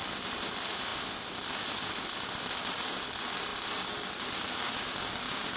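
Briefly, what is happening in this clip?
MIG welder: a steady hum with a few clicks and a brief hiss.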